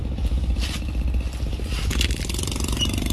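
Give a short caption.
A small engine running steadily with a low, even throb. A few brief rustles and knocks sound over it.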